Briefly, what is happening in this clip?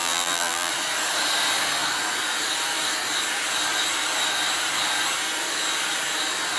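Handheld electric heat gun (hot air gun) running steadily, blowing hot air to dry modeling paste: a constant blowing hiss with a faint high whine.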